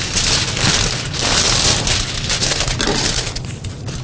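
Heavy-duty aluminum foil crinkling in irregular bursts as a sheet is handled and folded. The sound dies down for the last second.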